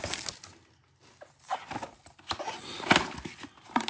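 A cardboard trading-card mega box being torn open by hand: a run of sharp cracks and crackles, with a short lull about a second in and the loudest crack about three seconds in.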